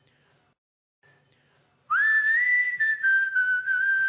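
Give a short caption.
Whistling: two long whistled notes, each sliding up into a held pitch with a slight waver.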